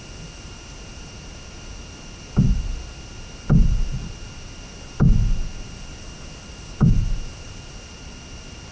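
Four dull, low knocks, one to two seconds apart, over a steady faint hiss with thin constant whine tones.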